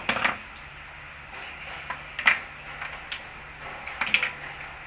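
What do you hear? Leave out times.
Plastic toy building bricks clicking and clacking as they are handled, pressed together and set down on a wooden table. The clicks come irregularly.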